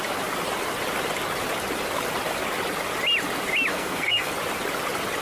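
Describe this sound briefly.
Two-day-old canary chick begging with short, high cheeps in quick clusters.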